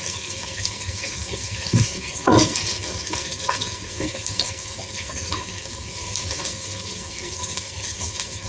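Iceberg lettuce leaves being pulled off the head by hand, giving a few crisp snaps, the sharpest about two and a half seconds in, over a faint steady hiss.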